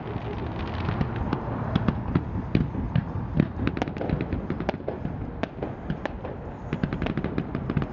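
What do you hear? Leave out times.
Fireworks display going off in rapid, irregular succession: a dense string of sharp bangs and crackles over a continuous noisy rumble.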